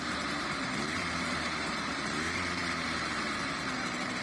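The 2.5 hp engine of a 1971 Arctic Cat Prowler mini bike running, revved up about a second in and again around two and a half seconds, dropping back in between.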